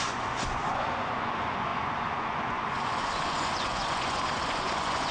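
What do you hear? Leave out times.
Pan of ramen boiling hard on a camp stove: steady bubbling and hiss.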